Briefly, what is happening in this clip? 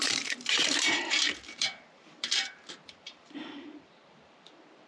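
Steel tape measure being pulled out and held against a metal trailer support.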